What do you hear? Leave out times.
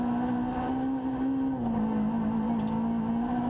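Opel Corsa rally car's engine heard from inside the cabin.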